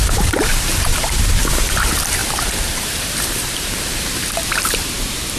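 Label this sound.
water splashing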